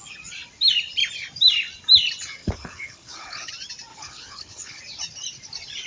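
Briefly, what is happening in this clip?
Several small birds chirping and calling.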